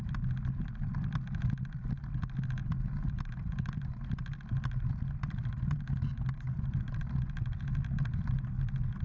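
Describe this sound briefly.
Mountain bike riding along a leaf-covered dirt trail, recorded on a GoPro action camera: a steady low hum with constant small rattles and clicks.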